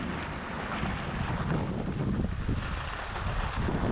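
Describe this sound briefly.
Wind rushing over the microphone of a skier's action camera during a downhill run, mixed with skis hissing and scraping over groomed snow.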